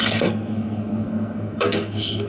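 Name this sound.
metal clinks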